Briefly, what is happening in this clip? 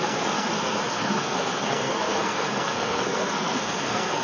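A small waterfall pouring into a rock pool.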